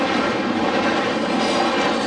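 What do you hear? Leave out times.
Double-stack container train passing close at speed: a steady rumble and rattle of steel wheels on rail and loaded well cars.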